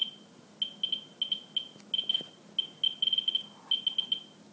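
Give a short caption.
Ludlum Geiger counter with a pancake probe clicking through its speaker.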